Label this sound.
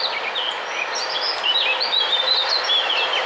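birds, train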